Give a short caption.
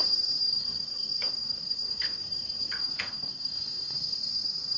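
Rainforest insect chorus: a steady high-pitched buzz.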